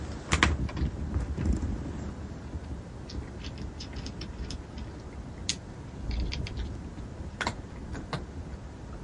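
Cat crunching dry kibble from a dish: faint, scattered crunches and clicks.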